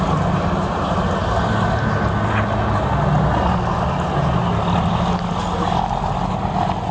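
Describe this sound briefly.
Motorboat engines running steadily and loud, a low wavering drone under a dense rushing noise.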